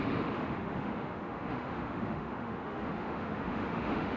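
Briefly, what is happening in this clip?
Road traffic noise.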